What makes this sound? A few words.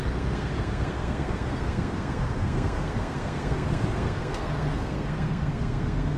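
street traffic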